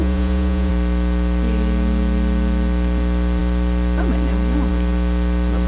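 Loud, steady electrical mains hum with a buzzy stack of overtones, carried through the sound system or recording chain.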